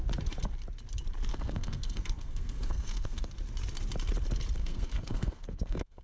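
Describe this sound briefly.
Mountain bike ridden fast down a rocky, rooty trail: a constant irregular clatter of tyres, chain and suspension over rocks and roots, over a steady low rumble on the microphone.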